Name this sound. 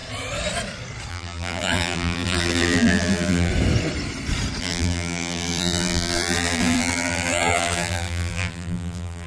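RC truck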